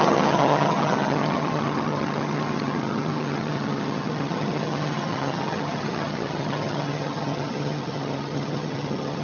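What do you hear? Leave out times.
A motor vehicle passing.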